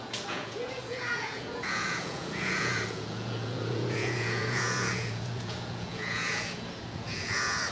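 Crows cawing repeatedly from the trees, a string of short harsh caws about a second apart, over a steady low hum.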